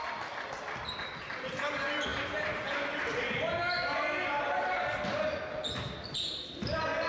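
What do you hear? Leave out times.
Basketball being dribbled on a hardwood gym floor during live play, with players calling out to each other, all echoing in a large gym.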